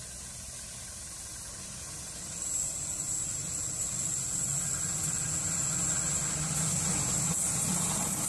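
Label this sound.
passenger train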